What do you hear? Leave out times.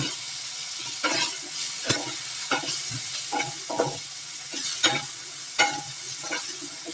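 Wooden spatula stirring chopped tomatoes, onions and green chillies in a frying pan over a steady sizzle of hot oil.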